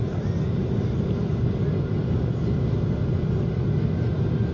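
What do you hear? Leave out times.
Steady low rumble of a Boeing 767's engines and rushing airflow, heard inside the passenger cabin over the wing during final approach with flaps extended.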